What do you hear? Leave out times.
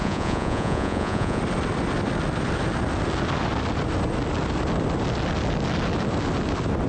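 Loud, steady rush of wind on the microphone of a Kawasaki Ninja ZX-10R sport bike running at highway speed, with the motorcycle's engine humming faintly underneath.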